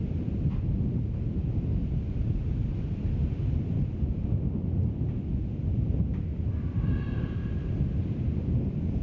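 Steady low rumble of wind buffeting the microphone. About six and a half seconds in, a brief high-pitched sound rises faintly above it.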